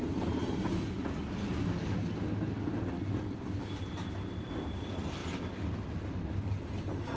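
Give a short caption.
Loaded coal hopper cars of a freight train rolling past close by: a steady rumble of wheels on rail with clicking over the joints, and a few brief high wheel squeals.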